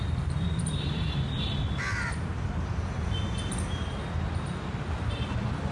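Crows cawing: one harsh caw about one and a half seconds in and another near the end, with smaller birds chirping faintly in between over a steady low hum.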